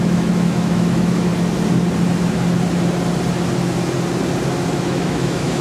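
Steady low hum under an even airy hiss from a running Makino V22 vertical machining center and its auxiliary cooling and air-handling units.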